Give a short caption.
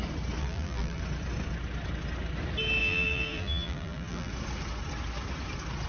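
Truck engine and road noise heard from inside the cab while driving, a steady low rumble.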